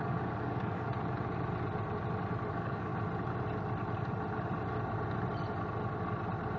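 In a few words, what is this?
boat engine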